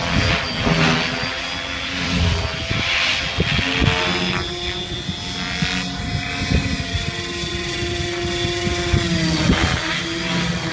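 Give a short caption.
Align T-Rex 550 DFC electric RC helicopter flying aerobatics overhead.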